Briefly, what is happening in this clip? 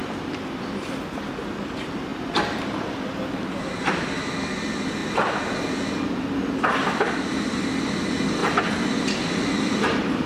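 Tatra KT8D5.RN2P articulated tram rolling slowly past over a temporary surface crossover (California switch). Its wheels clack repeatedly over the switch and track rails above a steady rumble that grows louder as it nears, with a brief faint squeal now and then.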